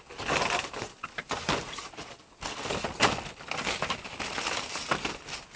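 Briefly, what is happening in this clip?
Irregular crackling and rustling of dry material being handled, with scattered sharp knocks.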